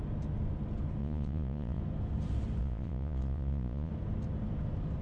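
Heavy truck's diesel engine running steadily, heard from inside the cab as an even low drone, from a DAF XF 530 (PACCAR MX-13 straight-six).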